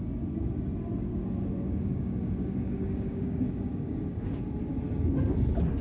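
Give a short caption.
Inside an EDI Comeng electric suburban train running along the line: the steady rumble of wheels on rail under the whine of the traction motors, whose pitch drifts a little with speed.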